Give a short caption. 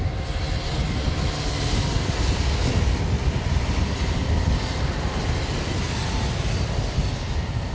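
Children's racing go-kart engines buzzing as the karts lap the track, with wind rumbling on the microphone.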